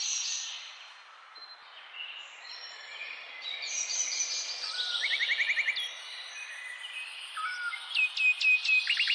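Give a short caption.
Several songbirds singing and chirping together, with a loud, fast trill of rapidly repeated notes recurring several times.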